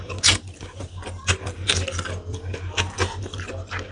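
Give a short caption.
Close-miked chewing of a mouthful of rice, spicy noodles and sautéed green papaya: irregular sharp clicks and crunches from the mouth, over a faint low hum.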